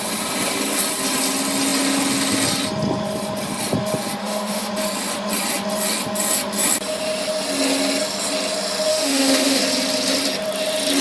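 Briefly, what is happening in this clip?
Wood lathe running with a steady motor hum while a hand-held turning chisel cuts into a spinning wooden blank, a continuous scraping rasp as shavings fly off.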